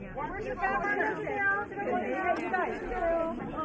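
Several people talking at once in overlapping chatter, with no single voice standing out.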